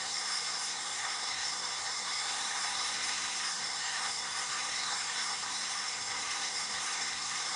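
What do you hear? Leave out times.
Handheld rotary tool running with a high whine while its rubber polishing tip is pressed against a watch bracelet link, with irregular scratchy peaks where the tip bites.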